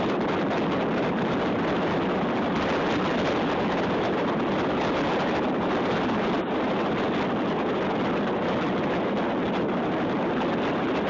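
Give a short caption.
Strong wind buffeting the microphone: a loud, steady rush with no let-up.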